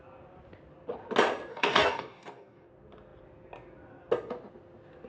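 Mustard seeds and urad dal spluttering in hot coconut oil in a steel pressure cooker: a dense run of crackles about one and a half seconds in, then a few single pops.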